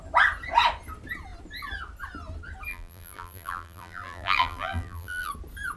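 Several English Cocker Spaniel puppies whining and yipping, many short squeaky calls in quick succession.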